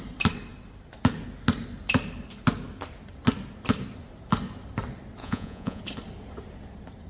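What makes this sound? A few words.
basketball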